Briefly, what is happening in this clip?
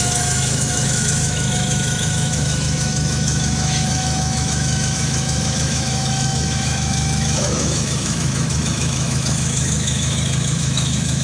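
Fairmont A4-E railroad gang car's engine idling steadily.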